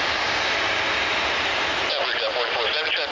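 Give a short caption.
Twin-engine jet airliner at takeoff thrust on its takeoff roll, heard from behind as a steady, loud rush of engine noise.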